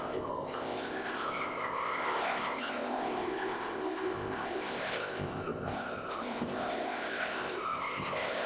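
A car drifting, its engine revving up and down hard over and over as the tires skid and screech.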